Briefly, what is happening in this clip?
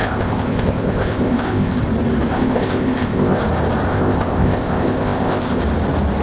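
LHB passenger coach running along the track: a steady, loud rumble of wheels on rails with a low hum and light clickety-clack.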